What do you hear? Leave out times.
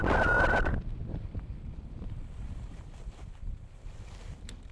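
Wind buffeting the camera microphone while skis slide over packed snow on a surface lift tow.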